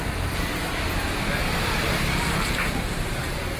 Yuzhu 3rd St., Xinxing Dist. - Shopping district
walking in the Shopping district, Traffic Sound
Kaohsiung City, Taiwan, 15 May 2014, 19:54